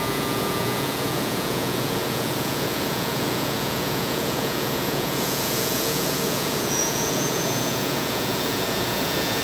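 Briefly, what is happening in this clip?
São Paulo Metro train running through an underground station: a loud, steady rumble.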